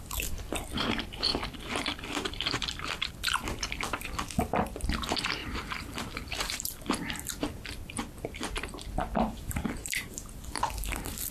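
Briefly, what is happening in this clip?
Close-miked eating of a layered chocolate cake with strawberries: wet chewing and crisp crunches, likely from its chocolate sheets, mixed with a wooden spoon scraping and clicking against a clear plastic cup. Sharp crackles and clicks come thick and fast all through, with short mouthy stretches between.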